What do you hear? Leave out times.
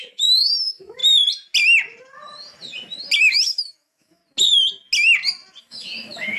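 Oriental magpie-robin singing: a rapid string of loud, clear whistled notes sliding up and down.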